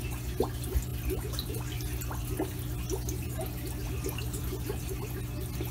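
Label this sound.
water sloshing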